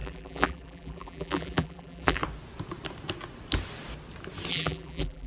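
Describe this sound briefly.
Fingers pressing and poking clear slime packed with strawberry fimo slices, giving scattered soft crunchy clicks and small pops.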